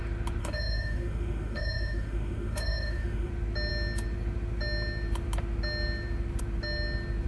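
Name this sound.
car engine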